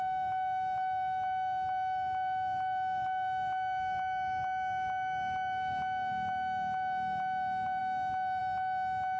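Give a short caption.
Railway level crossing warning bell sounding continuously while the crossing is closed for an approaching train: one steady, high ringing tone with a regular beat.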